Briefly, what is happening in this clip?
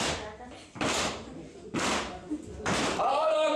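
Group of men performing a haka.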